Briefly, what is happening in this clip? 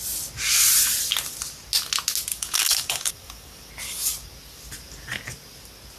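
Crinkling and rustling of a clear plastic sleeve and paper as a square illustrated paper set is handled and slid out.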